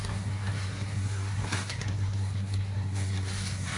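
A steady low mechanical hum, like a motor running close by, with a few light crinkles of tissue paper being rummaged through in a gift box, the last of them near the end.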